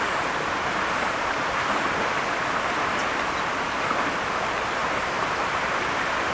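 Steady rush of flowing river water, an even hiss with no breaks or changes.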